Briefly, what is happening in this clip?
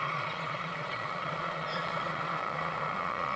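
Sodi RX250 rental go-kart engine running hard under race conditions, its pitch dropping and climbing again as it slows into corners and accelerates out.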